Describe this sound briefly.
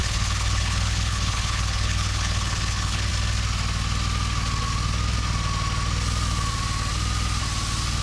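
DeLorean DMC-12's PRV V6 engine idling steadily, with a high whine above the engine note that wavers slightly in pitch.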